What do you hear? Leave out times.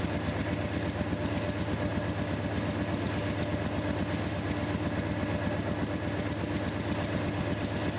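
GE AC4400CW diesel-electric locomotives running hard under heavy load pulling a double-stack freight: a dense, steady diesel exhaust beat with a constant whine over it.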